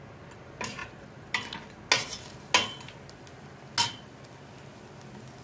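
A spoon knocking and clinking against the side of a stainless steel pot while stirring green beans: about five sharp clinks over three seconds, each ringing briefly.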